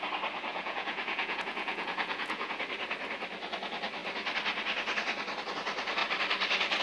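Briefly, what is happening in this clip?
DR class 03.10 three-cylinder Pacific steam locomotive working a train under load, its three-cylinder exhaust sound growing steadily louder as it approaches.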